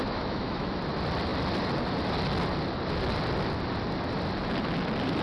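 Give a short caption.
Wind rushing over the microphone of a skier descending a groomed run, mixed with the hiss of skis carving on snow.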